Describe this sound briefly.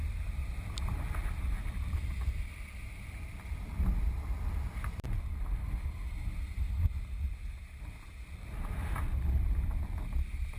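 Wind buffeting the microphone of a camera carried aloft on a kite: a steady low rumble that swells and eases, with a few light clicks.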